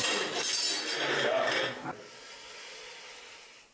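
Metal clattering and clinking from the Bull Ring grip implement being handled on its metal post, loud for about two seconds and then dying down to a faint rustle.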